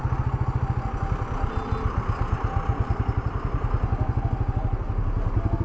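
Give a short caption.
Royal Enfield Meteor 350's single-cylinder engine ticking over at walking pace with a steady, even thump. Crowd voices chatter around it.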